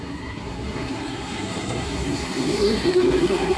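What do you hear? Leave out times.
Electric commuter train heard from inside the car as it runs into a station.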